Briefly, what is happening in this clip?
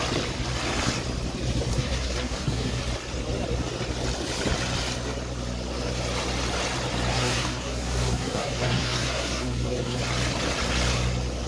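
Boat under way: steady low engine hum under the rushing and splashing of the bow wave, with wind buffeting the microphone.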